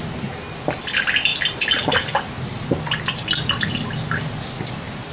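Milk being poured into a glass: short, irregular splashes and clinks over a faint low hum.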